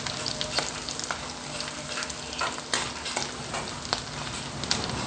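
Cut potatoes and onions sizzling in hot mustard oil in a kadhai as they are stirred, with a steady crackle and a few sharp knocks of the stirring against the pan.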